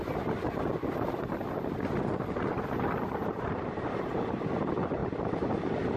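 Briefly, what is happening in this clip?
Express passenger train running at speed, heard from an open coach door: steady wind rush buffeting the microphone over the rumble of the wheels on the rails.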